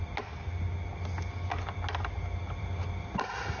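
A tool case being shut and its latches snapped closed: about five sharp clicks, the loudest early on and near the end.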